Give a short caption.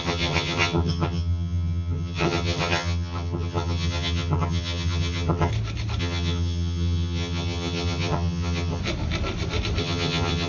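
Rapid back-and-forth hand scraping, an abrasive rubbed over a part in quick strokes.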